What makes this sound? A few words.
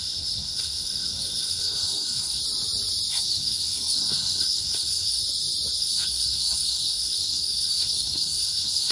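insects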